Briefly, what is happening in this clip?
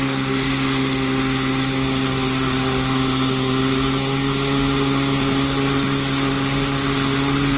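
Yamaha Waveblaster 701 two-stroke twin running hard at a steady pitch under the hiss of water spray and wind.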